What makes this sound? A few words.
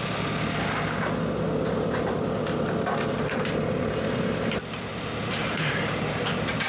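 engine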